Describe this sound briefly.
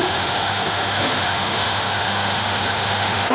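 Minced-meat shami kababs shallow-frying in a little oil in a frying pan: a steady sizzle with occasional sharp pops.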